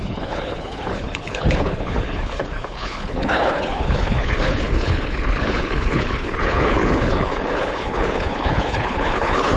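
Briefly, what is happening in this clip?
Mountain bike riding over a rough, stony dirt trail: tyres crunching on loose rock and gravel and the bike rattling with many small knocks, under steady wind rumble on the camera microphone.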